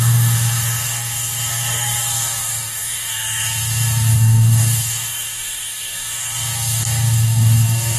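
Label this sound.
electric toothbrush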